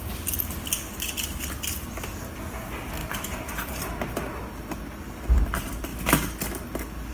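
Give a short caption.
Small clicks and rattles of a programming cable and its plug being handled and fitted to a two-way radio on the bench, a few sharper knocks among them, over a steady low hum.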